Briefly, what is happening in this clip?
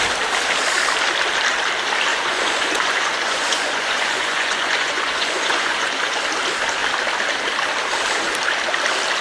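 Stream water flowing steadily over rocks: an even, unbroken rush of running water, with a few faint ticks now and then.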